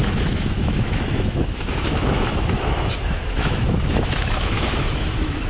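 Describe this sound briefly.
Mountain bike ridden fast down a gravel trail: wind buffeting the microphone over the steady rumble of tyres on loose gravel, with scattered clicks and rattles throughout.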